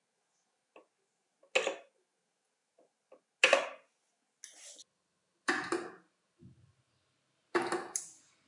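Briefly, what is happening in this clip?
A series of about nine short, sharp clicks and scrapes, spaced unevenly, from hands handling 18650 lithium cells and a nickel strip as the pack is positioned under spot-welder probes.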